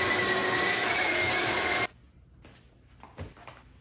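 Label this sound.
power tool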